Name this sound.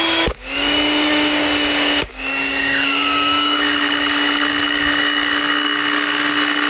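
blender motor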